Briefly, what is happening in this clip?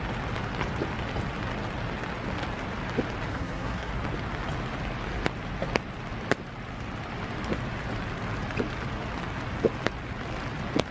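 Steady rain hissing, with irregular sharp ticks scattered through it.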